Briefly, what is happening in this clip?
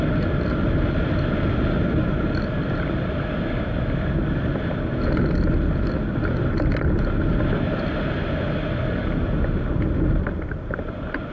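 Wind rushing over a wing-mounted camera on a hang glider in flight, with a steady hum underneath and scattered sharp ticks and rattles.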